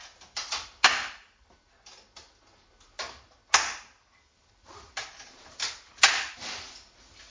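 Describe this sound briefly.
Irregular sharp clicks and knocks, three of them louder, with bursts of rustling between. These are handling noises from the parts of an airtightness-test blower fan being fitted together and mounted on its tripod.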